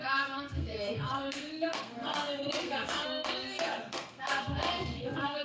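Hands clapping in a steady beat, about three claps a second, starting about one and a half seconds in and stopping about a second before the end, along with a woman's singing voice.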